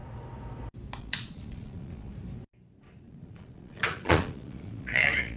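Plastic handling clatter: a Zebra handheld scanner knocked and clicked as it is taken out of its charging dock, with two sharp knocks in quick succession a little past the middle.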